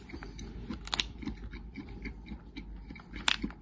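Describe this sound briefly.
A person eating from a plastic bento tray with wooden chopsticks: quiet chewing.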